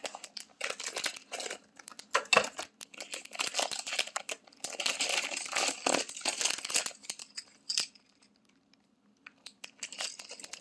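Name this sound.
plastic packaging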